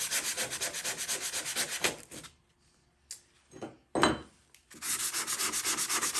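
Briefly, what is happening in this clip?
Sandpaper rubbed by hand in fast, steady strokes during a hatchet restoration.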